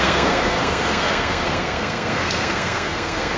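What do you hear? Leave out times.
Road traffic passing on a city street: a steady rush of engines and tyres.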